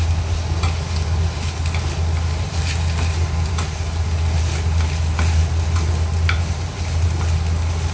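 Food sizzling in a frying pan, with scattered light clicks of cooking utensils, over a steady low hum.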